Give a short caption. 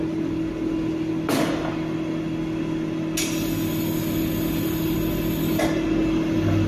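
Steady mechanical hum of café equipment.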